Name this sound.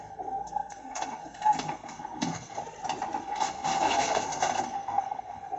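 engine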